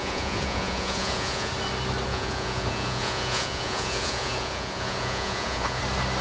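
Boat engine running steadily under way, with the rush of water and wind against the hull in choppy seas, heard from inside the wheelhouse.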